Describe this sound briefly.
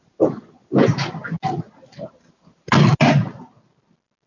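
Handling noise from jewellery and a display stand being moved near the microphone.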